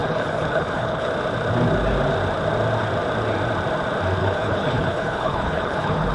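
A steady mechanical hum with a faint constant tone over an uneven low rumble.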